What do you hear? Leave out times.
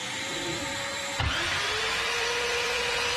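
Electric router spinning up and running with a steady high whine.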